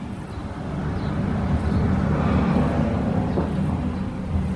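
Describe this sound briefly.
Gym sounds as a heavy barbell deadlift is set up.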